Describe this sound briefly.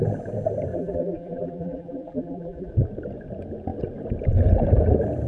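Muffled underwater noise picked up inside a GoPro's waterproof housing.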